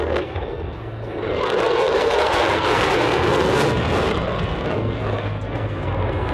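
F-16 fighter jet engine roar, swelling loud about a second in as a jet passes, staying at its peak for about three seconds, then easing off.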